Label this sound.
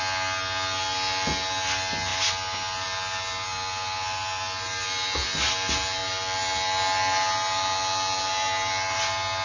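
hair clipper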